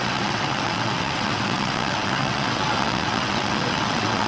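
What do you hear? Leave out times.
Steady street background noise: an even rumble and hiss with no distinct events.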